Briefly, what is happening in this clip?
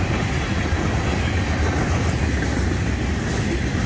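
A long Florida East Coast Railway freight train's cars (tank cars, hoppers and trailers on flatcars) rolling past at speed: a steady heavy rumble with rhythmic wheel clatter on the rails.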